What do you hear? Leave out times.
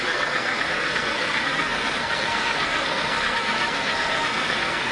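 Band sawmill running steadily while no cut is being made: an even mechanical whirring with a faint steady hum.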